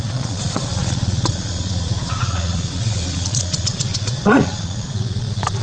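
A single short, loud bark from an animal about four and a half seconds in, over steady low background noise with a few faint clicks and a quick run of high ticks just before it.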